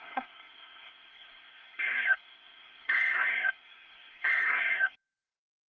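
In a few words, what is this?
EAS tones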